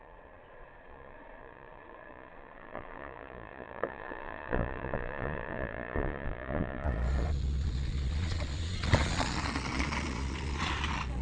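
A mountain bike's tyres rolling over loose gravel and rock, with scattered crunches and clicks. About seven seconds in, a louder low rumble with hiss comes in and lasts some four seconds.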